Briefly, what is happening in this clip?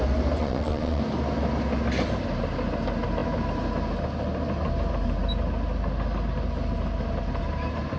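Shantui DH17 C2 crawler bulldozer's diesel engine running steadily under load, with a dense clanking rattle from its steel tracks as it pushes dirt.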